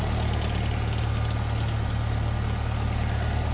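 High-wing light airplane's piston engine and propeller running steadily at low power as the plane taxis, a deep, even drone heard from inside the cabin.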